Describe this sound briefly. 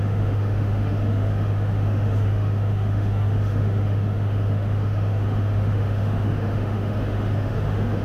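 Fokker 50 turboprop's engines and propellers droning steadily in cruise, heard from inside the cockpit, with a strong, constant low hum under an even rushing noise.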